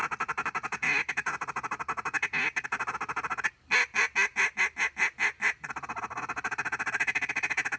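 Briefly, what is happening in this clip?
Molt Gear QAX open-water style duck call blown by mouth: strings of loud, rapid quacks broken by short pauses, with a long run of faster, rattling notes in the latter half.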